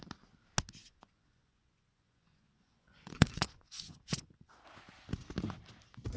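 Close-up rustling and scratching of Belgian giant rabbits shuffling among straw and wooden boards, with scattered sharp clicks and knocks. A hard click comes about half a second in, then a short gap of near silence, then a sharp knock a little after halfway and busier rustling.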